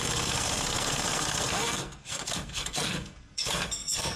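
Pneumatic impact wrench hammering rapidly for about two seconds, then a few sharp metal clanks.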